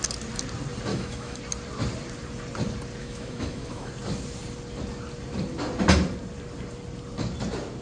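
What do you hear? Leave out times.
Restaurant dining-room sounds: a steady hum, faint background chatter, and light clicks of a fork tapping and scraping on a china plate.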